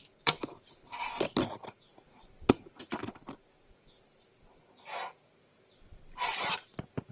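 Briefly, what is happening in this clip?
Hands handling the Mi Router 4C's white plastic switching power adapter and its cable: irregular clicks, taps and rustles of plastic and cable.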